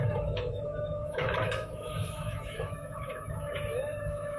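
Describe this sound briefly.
JCB 3DX backhoe loader's engine running steadily under hydraulic load with a steady whine, as the bucket tips soil into a tractor trolley and swings back to the pile.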